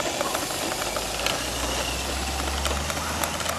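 Radio-controlled 6x6 truck driving over dirt and dry fallen leaves: its motor and drivetrain whirring, with scattered crackling clicks, and a low hum that comes in about one and a half seconds in.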